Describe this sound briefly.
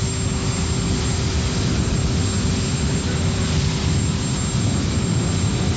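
Aircraft turbine engines running: a steady, loud rush of engine noise with a constant droning tone, unchanging throughout.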